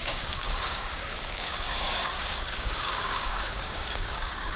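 Spinning fishing reel being cranked to wind in line: a steady, fast ticking whir.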